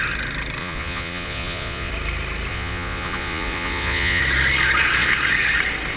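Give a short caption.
Go-kart engine running under throttle, heard from on board the kart, its sound swelling and easing several times as the kart accelerates and slows.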